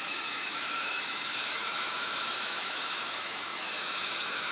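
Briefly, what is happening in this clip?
Handheld hair dryer running on its hot setting: a steady rush of blown air with a faint whine, its tone wavering a little as it is swept over damp linen grille cloth to dry and shrink it.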